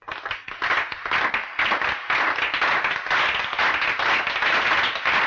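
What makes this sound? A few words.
crowd applause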